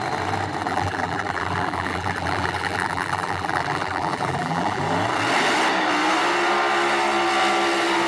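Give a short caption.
Two V8 drag-racing cars idling with a steady low note.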